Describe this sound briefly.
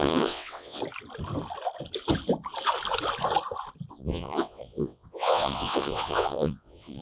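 Irregular splashing and sloshing of seawater as a freshly bled fish is held in the sea by hand and worked back and forth alongside a small boat, rinsing the blood out.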